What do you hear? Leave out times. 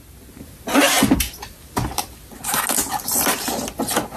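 Gloved hands handling a cardboard box and sliding its white outer sleeve off.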